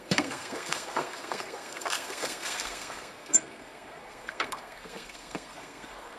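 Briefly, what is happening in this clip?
Water moving against a fishing boat's hull on a river.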